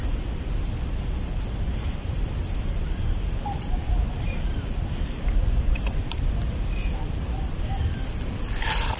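Insect trilling steadily at one high pitch, with a faint, even background hum. Near the end, brief rustling as leaves and ferns are brushed.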